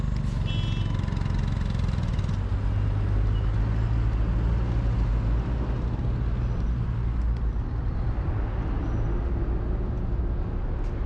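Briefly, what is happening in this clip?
City street traffic heard from a moving bicycle: cars and motorcycles passing with their engines running, over a steady low rumble of wind on the microphone.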